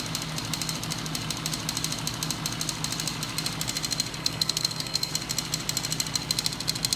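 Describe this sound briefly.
Homemade crankshaft-and-linkage machine driven by an electric motor, running steadily: a rapid continuous mechanical rattle of the spinning crank, connecting rods and flywheel, over a steady high motor whine.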